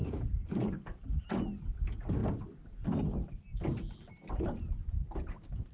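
Cast net being hauled hand over hand out of the water into a jon boat: a run of irregular splashes, drips and knocks against the boat's side as the wet net and rope come aboard.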